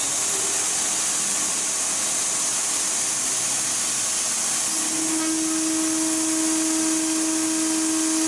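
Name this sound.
CNC router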